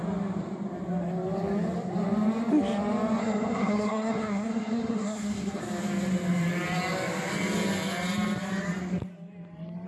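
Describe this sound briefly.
A pack of KZ2 shifter karts' 125cc two-stroke engines revving together on the grid, a dense, wavering blare of many engines.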